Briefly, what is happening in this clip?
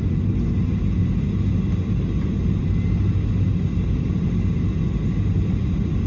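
Cabin noise inside a Boeing 737-700 airliner in flight: a steady low roar of airflow and the CFM56 turbofan engines, with a faint steady high whine over it.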